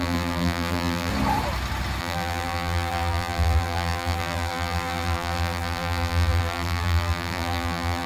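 Engine of a truck-mounted tree spade running steadily with a low rumble while it holds a transplanted palm tree; a thin steady whine comes in about two and a half seconds in and fades out near the end.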